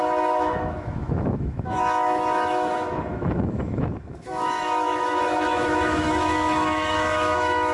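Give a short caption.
Union Pacific freight train's locomotive horn blowing for a grade crossing in three blasts.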